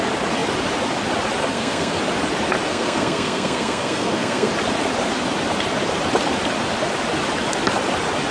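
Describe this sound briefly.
Steady rush of a shallow river running over rocks, with a few sharp crackles from a small wood fire scattered through it.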